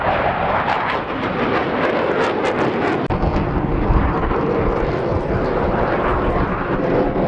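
Twin-engine F/A-18 Hornet fighter jet flying past high overhead: a loud, steady jet roar.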